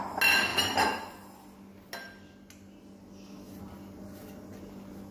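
Kitchen dishes clinking: a quick cluster of ringing clinks in the first second as a bowl is taken from a steel tray and set down, then one more clink about two seconds in, as the steel mixer jar touches a glass bowl.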